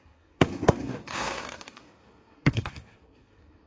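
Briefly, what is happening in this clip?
Aerial fireworks exploding in an irregular series of sharp booms, many of them in quick clusters, each trailing off in a rolling echo.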